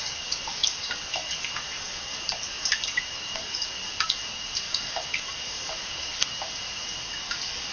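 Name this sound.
dishwasher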